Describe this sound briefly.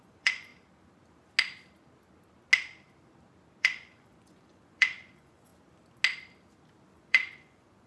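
Pair of wooden rhythm sticks struck together to keep a steady beat.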